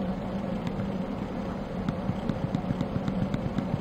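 Steady low electrical or mechanical hum of background room noise, with a few faint clicks scattered through it.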